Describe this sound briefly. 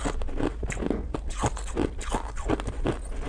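Close-miked biting and chewing of a block of compacted crushed ice: dense, irregular crackly crunches throughout.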